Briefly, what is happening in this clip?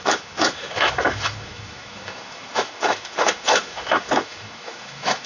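Irregular light clicks and taps of a small wooden block and a square being set down, turned and repositioned on a metal table saw top while a line is scribed around the block.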